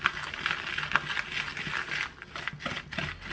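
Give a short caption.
Small wire whisk beating brown sugar into melted butter in a small plastic bowl: rapid, irregular tapping and scraping of the wires against the bowl.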